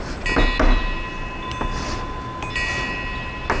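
Chalk on a blackboard: a few sharp taps in the first second, then thin high squeaky tones as a stroke is drawn, and another tap near the end.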